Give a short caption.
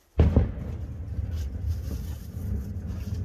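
A firework rocket goes off.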